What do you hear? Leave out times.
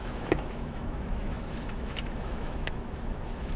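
Bicycle tyres rolling over leaf litter and twigs on a rough dirt path.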